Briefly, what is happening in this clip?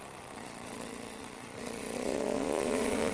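Husqvarna 701 Enduro's single-cylinder four-stroke engine, fitted with a Barrett aftermarket muffler, pulling the bike along a dirt trail.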